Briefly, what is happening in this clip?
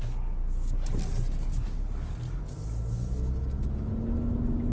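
Cabin sound of the 2022 Infiniti QX55's 2.0-litre variable-compression turbo four-cylinder under way in sport mode: a steady low engine and road hum.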